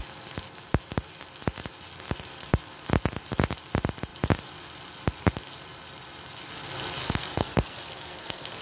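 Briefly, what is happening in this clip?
Stick (MMA) electrode arc from a Multipro MIG-MMA/TIG 160A-SC inverter welder.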